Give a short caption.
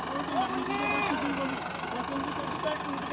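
Mahindra Arjun Novo tractor's diesel engine idling steadily, under the chatter of several men's voices.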